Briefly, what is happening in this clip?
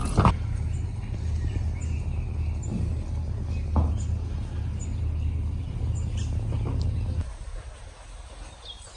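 Outdoor stable-yard sound with horses.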